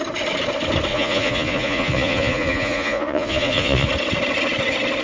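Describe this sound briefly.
Wood lathe running with a turning tool cutting into the spinning wood: a steady scraping hiss over the machine's hum.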